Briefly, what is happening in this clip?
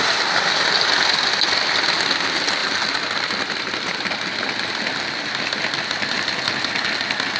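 Electric model train with Christmas wagons rolling around the layout, its wheels running on the rails as a steady rushing rattle.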